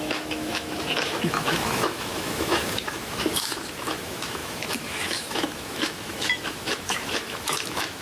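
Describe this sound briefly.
Close-up chewing and crunching of seasoned Korean greens: many small crisp crunches in quick, uneven succession as two people eat.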